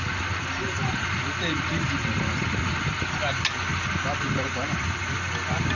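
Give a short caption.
A small hammer tapping a turned wooden piece.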